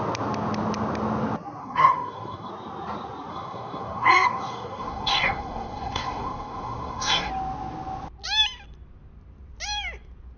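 Very young kitten mewing repeatedly, about seven short, high-pitched cries roughly a second apart, starting about one and a half seconds in.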